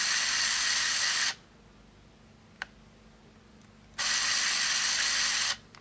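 Leica AF-C1 compact camera's film-advance motor whirring twice, about a second and a half each time, with a sharp click between the two runs and a few light clicks after. This is the camera's fault behaviour: pressing the shutter release only advances one frame and takes no picture, which the owner puts down to the flash's long-discharged capacitor.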